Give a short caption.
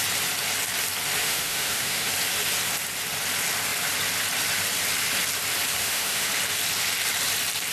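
Pork, cabbage and bean sprouts sizzling steadily in a frying pan with their sauce, a steady hiss like rain, with a couple of faint ticks from the stirring.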